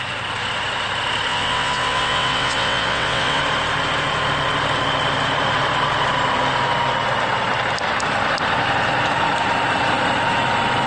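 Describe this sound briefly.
Heavy truck hauling a lowboy trailer, its engine running under load with its pitch slowly rising and falling.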